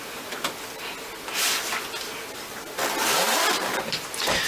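Zipper on the travel cot's fabric being pulled: a short zip, then a louder, longer one that rises in pitch, followed by a few light clicks and knocks near the end.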